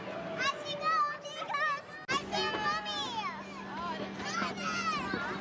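Excited children's voices, high-pitched and sweeping up and down, with squeals. After a break about two seconds in, a steady low hum runs underneath them.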